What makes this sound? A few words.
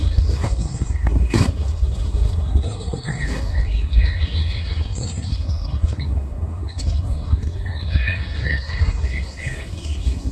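songbird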